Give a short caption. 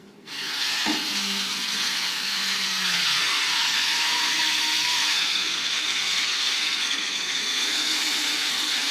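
A can opener running steadily as it cuts around a can lid.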